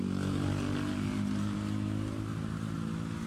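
An engine running steadily, its even hum slowly fading, with a single sharp click near the end.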